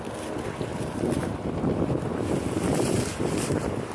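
Wind buffeting the phone's microphone: a steady low rumble.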